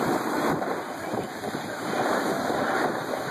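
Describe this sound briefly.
Steady scraping rush of a board sliding over packed, tracked-up snow at speed, with wind buffeting the microphone; it swells and fades as the edges bite.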